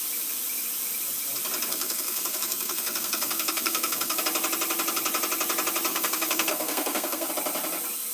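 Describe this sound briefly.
Vertical milling machine facing a steel part held in its vise.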